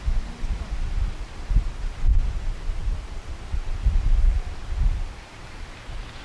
Windy soundscape, on the side of the Transfagarasan road, second highest highway in Romania
15 July 2011, 13:00